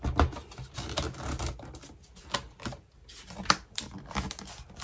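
Irregular light clicks and taps from the bottom half of a snap-on hard-shell case being pressed into place on a 13-inch MacBook Pro, its clips catching on the laptop's base. The sharpest clicks come near the start and about three and a half seconds in.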